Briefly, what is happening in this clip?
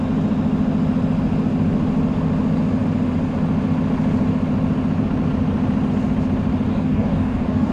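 Freightliner Cascadia semi truck's diesel engine running steadily, an even hum that holds the same pitch throughout.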